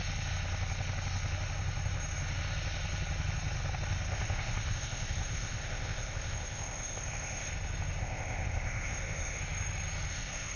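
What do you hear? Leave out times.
Boeing CH-47 Chinook tandem-rotor helicopter running on the ground with its rotors turning: a steady rotor beat under a high, steady turbine whine.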